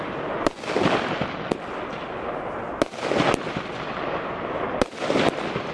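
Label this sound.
firework cake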